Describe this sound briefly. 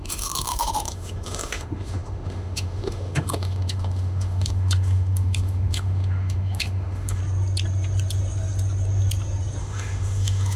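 People chewing and crunching food close to the microphone.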